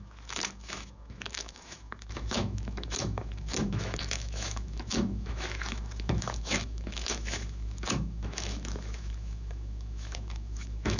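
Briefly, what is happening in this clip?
Hands kneading and squeezing a large lump of glossy slime, making irregular sticky pops and clicks as it is pressed and pulled.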